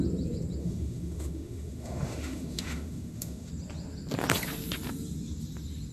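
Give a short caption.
Handling of fishing tackle.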